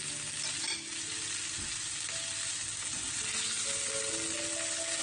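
Two duck breasts sizzling steadily in hot fat in a frying pan. Metal tongs clink sharply against the pan about half a second in.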